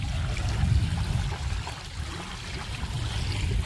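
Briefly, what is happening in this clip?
Wind buffeting the microphone in a low, uneven rumble, with small waves lapping on a sandy lake shore.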